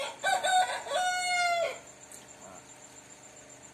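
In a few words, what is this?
rooster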